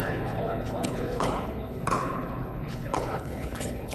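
Pickleball rally: the plastic ball popping off paddles and the court, about five sharp pops a second or so apart, the loudest about one and a half seconds in.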